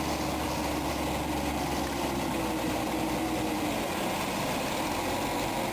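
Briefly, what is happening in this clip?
Diesel engines of farm tractors and a lorry running steadily while a tractor helps a tipper-trailer lorry out of mud.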